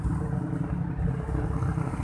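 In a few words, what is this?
wind noise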